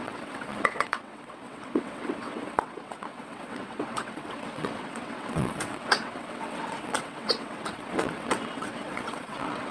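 Close-miked biting and chewing of a piece of clay pot: irregular sharp crackles and crunches of clay breaking between the teeth.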